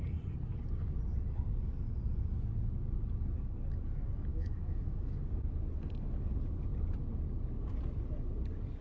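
Steady road and engine rumble heard from inside a moving vehicle's cabin, with a few faint ticks and rattles; it fades out just before the end.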